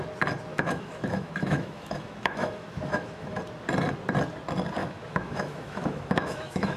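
Stone pestle grinding and scraping roasted tomatoes and chiles in a stone molcajete: a steady run of gritty strokes, about two to three a second.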